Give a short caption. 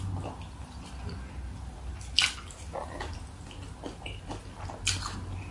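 Close-miked chewing of raw salmon sashimi: faint, soft wet mouth sounds with scattered small clicks and smacks.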